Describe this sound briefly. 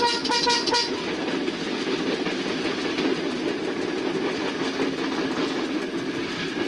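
Horn of a moving passenger train heard from inside the cab, sounded in five blasts, the fourth one short, over the steady running noise of the train on the rails.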